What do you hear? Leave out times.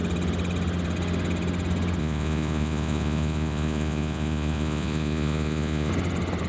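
Helicopter in flight, heard from inside the cabin: a loud, steady engine and rotor drone with a low hum.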